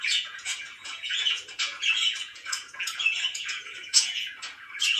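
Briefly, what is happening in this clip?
Several pet budgerigars chattering and warbling without a break, with sharp chirps and squawks scattered throughout.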